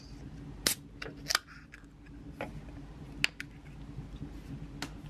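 Beer can being opened: two sharp cracks of the ring-pull close together about a second in, the second followed by a short fizz, then a few lighter clicks and taps over a low steady hum.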